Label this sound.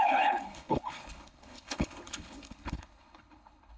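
dog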